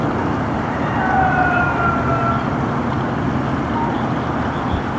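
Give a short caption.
Steady outdoor background noise drifting up from below.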